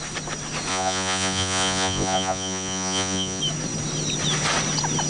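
Meerkats giving a few short, soft squeaking calls, with a run of quick high chirps, about four a second, in between.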